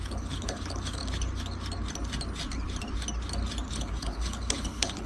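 Thread being wound around the head of a bucktail jig, a faint scratchy rubbing with many small irregular ticks, over a steady low hum.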